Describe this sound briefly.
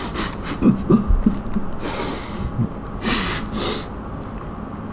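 A man's heavy, breathy exhalations, about four of them.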